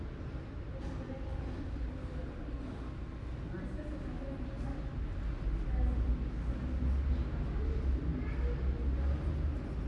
Prague, Czech Republic - Pedestrian Tunnel from Žižkov to Karlín
recorded as part of Radio Spaces workshop in Prague
3 October 2012, 17:30